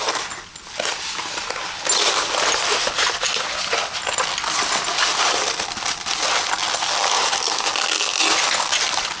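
Rustling of a fabric laptop backpack being handled, its flaps and inner compartments pulled open and felt by hand, with a louder brief rasp about seven and a half seconds in.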